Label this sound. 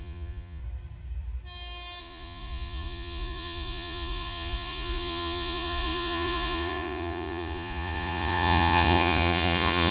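train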